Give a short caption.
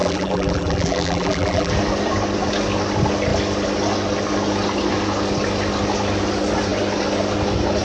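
Small submersible aquarium pump running: a steady electric hum under continuous splashing and trickling water where its outflow churns the surface.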